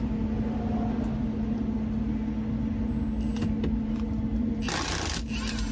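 Cordless impact wrench with a 10 mm Allen bit hammering for about half a second, past the middle, to break loose a steering-wheel bolt held with blue Loctite, then whirring for about a second as it spins the bolt out. A steady low hum runs underneath.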